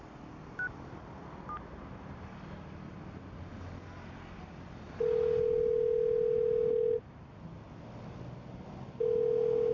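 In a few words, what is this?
car starter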